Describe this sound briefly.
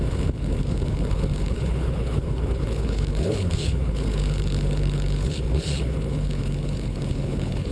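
Motorcycle engine running at road speed under heavy wind rush on the microphone.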